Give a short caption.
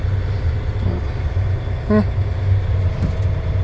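Diesel engine of a dump truck idling steadily with a low hum.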